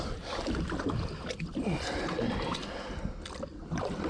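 Water sloshing against the hull of a small boat, with wind rumbling on the microphone. Scattered knocks and rustles of rope and gear being handled in the boat.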